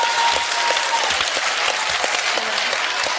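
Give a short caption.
A large audience applauding, with dense, continuous clapping.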